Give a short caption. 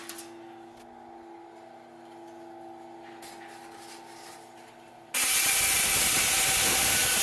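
Central Machinery 14-inch bandsaw, geared down for metal, runs with a steady hum.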